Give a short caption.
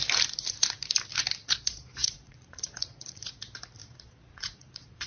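White insulating tape being pulled, torn and pressed crinkling around the terminal end of a flat pouch battery cell, insulating its terminals.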